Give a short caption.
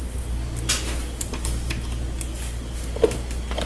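Light scattered clicks and scrapes of a thin metal tool and fingers working at the plastic carbon-brush holder of a Bosch GSB 20-2 drill.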